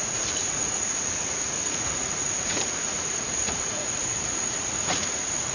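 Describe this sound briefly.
Steady, high-pitched chirring of insects in the forest, unbroken throughout, with a few scattered sharp clicks and knocks.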